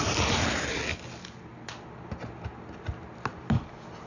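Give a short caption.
Cardboard box being ripped open by hand.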